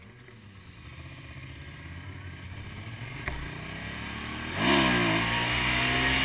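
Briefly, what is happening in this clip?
Sport motorcycle engine heard from the rider's helmet camera.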